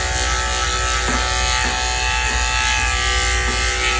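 Electric dog grooming clippers fitted with a number 10 blade, running with a steady buzz while trimming the dog's sanitary area.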